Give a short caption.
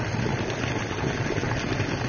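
Steady rush of a water jet splashing into a fish pond.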